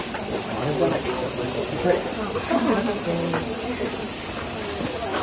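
Steady, high-pitched droning chorus of summer cicadas in the trees, unbroken throughout, with faint chatter of people in the background.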